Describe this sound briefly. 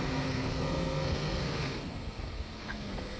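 Heavy diesel engine of a mobile crane running steadily with a droning hum.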